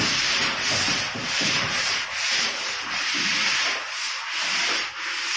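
Whiteboard being erased by hand, a steady run of rubbing back-and-forth strokes across the board's surface.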